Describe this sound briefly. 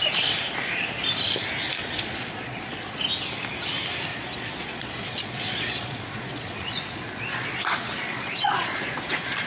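Birds chirping over a steady open-air hiss.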